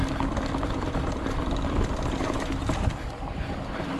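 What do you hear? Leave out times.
Polygon Siskiu T7 full-suspension mountain bike rolling fast over a rocky dirt trail: a loud, rough rumble full of rapid clicks and rattles from the bike over the stones, with a steady hum underneath.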